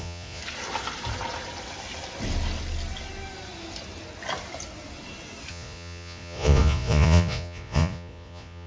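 Hot water poured into a pot, then a quick cluster of loud clunks and another shortly after as cookware is handled.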